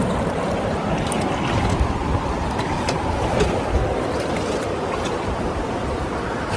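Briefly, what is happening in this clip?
Steady rush of a fast, swollen river current around a drifting raft, with some wind rumble on the microphone and a few faint ticks.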